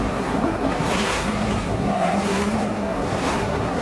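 A boat's engine running steadily under heavy wind noise on the microphone, with the sea rushing past the hull in repeated surges.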